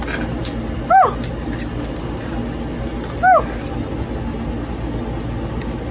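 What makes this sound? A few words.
parrot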